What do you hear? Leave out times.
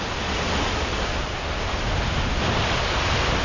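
Wind buffeting the microphone in a heavy low rumble, over the rushing wash of sea water around the bow of a sailing ship under way.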